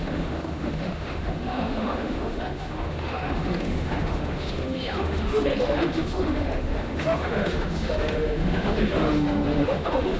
Soundscapes > Urban
250609 11h02 Albi Rue du Castelviel to Cathedral - Walkthough OKM1
Subject : Walking from the Castelviel street towards the Cathedral. Date YMD : 2025 06 09 (Monday) 11h02 Location : Pratgraussal Albi 81000 Tarn Occitanie France. Outdoors Hardware : Tascam FR-AV2, Soundman OKM1 Binaural in ear microphones. Weather : Clear sky 24°c ish, little to no wind. Processing : Trimmed in Audacity. Probably a 40hz 12db per octave HPF applied. (Check metadata) Notes : That day, there was a triathlon going on.
2025, 81000, Albi, bicycle, Binaural, City, FPV, France, FR-AV2, In-ear-microphones, ITD, june, monday, motorbike, Occitanie, OKM, OKM-1, OKM1, Outdoor, people, Soundman, Tarn, Tascam, walk, walking, walkthough, walk-through